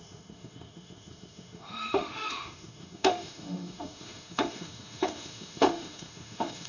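A wooden spatula knocks and presses a paratha frying in oil on a nonstick tawa, about eight sharp taps over the last four seconds. A faint frying hiss runs underneath. Shortly before the taps begin there is one short wavering call, like a goat's bleat.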